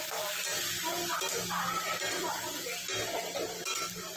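Ginger, garlic and mustard-seed paste sizzling in hot mustard oil in a metal kadhai, stirred with a spatula that scrapes against the pan every second or so. The paste is being fried until light brown and its raw smell is gone.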